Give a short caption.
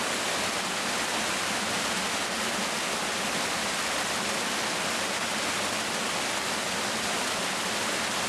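Waterfall pouring steadily, an even rush of falling water.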